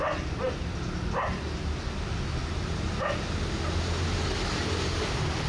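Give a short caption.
A dog barking.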